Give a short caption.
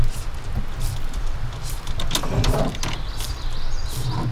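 Fly line being stripped in by hand through the rod guides in short, irregular pulls, over a low rumble.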